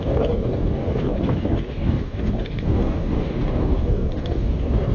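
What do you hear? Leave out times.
Heavy wind buffeting on the microphone over the steady rumble of a husky-drawn racing rig rolling fast along a dirt trail.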